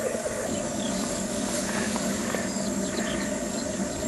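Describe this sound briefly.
Chorus of male black grouse at a spring lek, a continuous low bubbling coo.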